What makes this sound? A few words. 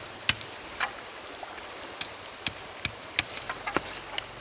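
knocks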